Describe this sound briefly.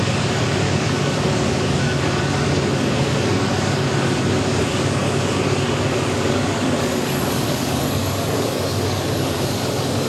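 Norfolk Southern freight train led by GE diesel locomotives (C40-9W and ES40DC) approaching and passing.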